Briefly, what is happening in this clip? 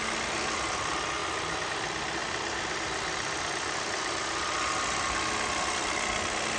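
A Volkswagen Crafter's 2.0 TDI diesel engine idling steadily, heard close up in the open engine bay.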